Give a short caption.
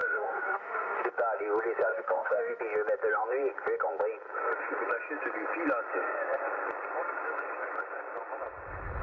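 A distant station's voice received in single sideband on a Yaesu FT-450 transceiver on CB channel 27 (27.275 MHz): thin, narrow and hard to make out under steady hiss.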